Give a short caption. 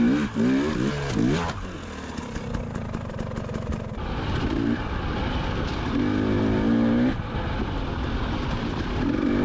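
Two-stroke dirt bike engine being ridden.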